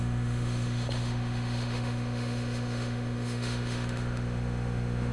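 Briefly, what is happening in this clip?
Steady electric hum of a deep water culture hydroponic rig's pumps: an aquarium-type air pump feeding air stones and a water pump running continuously.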